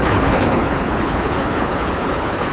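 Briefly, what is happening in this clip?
A deep explosion boom that quickly swells into a heavy rumble.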